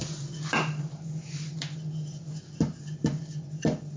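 About six sharp knocks and taps of kitchen work at the countertop, a wooden rolling pin rolling out dough among them, over a steady low hum.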